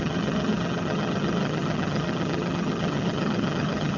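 LS MT342 compact tractor's diesel engine running steadily at idle.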